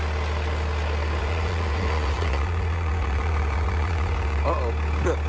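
Dodge Ram pickup's engine idling with a steady, deep rumble.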